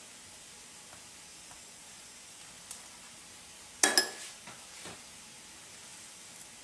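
A metal spoon clinks sharply twice against the nonstick tawa about four seconds in, with a few lighter taps around it, as butter is spread on burger buns toasting in the pan. Under it runs a steady faint hiss from the cooking.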